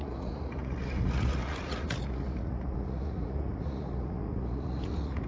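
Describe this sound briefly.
Spinning fishing reel working under the strain of a hooked catfish, giving two rasping, clicking bursts over a steady low rumble.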